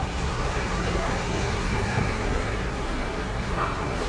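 Steady road traffic noise, with passing vehicles' engines running under a continuous wash of tyre and road noise.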